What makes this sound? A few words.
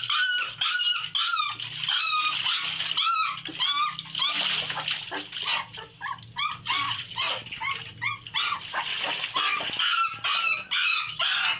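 puppy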